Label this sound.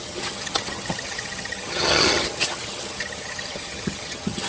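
breathing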